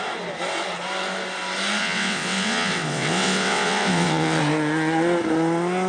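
Škoda Fabia S2000 rally car's four-cylinder engine revving hard on a snowy stage. The pitch sags to a low dip about two and a half seconds in as the driver lifts, then climbs again and holds high as the car accelerates away. A steady hiss runs beneath it.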